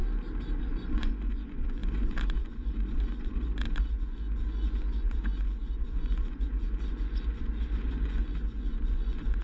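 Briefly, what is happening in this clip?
Steady low rumble of road and engine noise from an Astra GTC being driven, heard from inside the car.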